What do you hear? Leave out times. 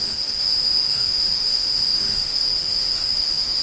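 Night insects trilling: one steady, unbroken high-pitched tone.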